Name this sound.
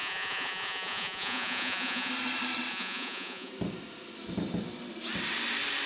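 cordless drill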